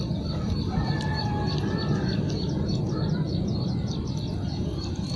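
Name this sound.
outdoor ambience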